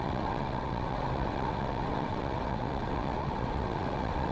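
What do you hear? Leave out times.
Steady, loud rush of a fast river run churning over rocks.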